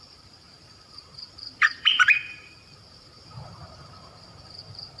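A bulbul calls once about two seconds in: a quick, loud phrase of three sweeping whistled notes. A faint, steady high insect buzz runs underneath.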